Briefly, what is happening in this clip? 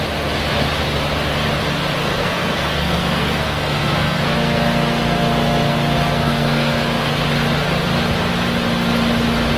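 A steady, even rushing noise.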